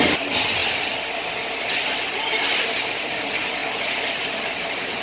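Ice rink ambience during a hockey game: spectators' voices and steady arena noise, with a loud knock just after the start.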